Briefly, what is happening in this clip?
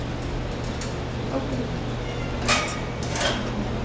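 Metal wire cage clinking and rattling as a cat brushes against it and is petted through the bars.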